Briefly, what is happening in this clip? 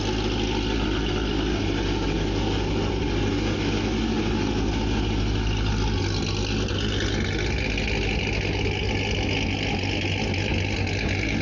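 Cammed supercharged 6.2-litre LT4 V8 of a C7 Corvette Z06 running at a steady idle as the car creeps out at walking pace.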